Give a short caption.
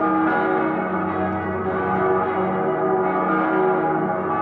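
Salzburg Cathedral's bells ringing in full peal: several swinging bells sounding together in a dense, continuous overlap of strokes.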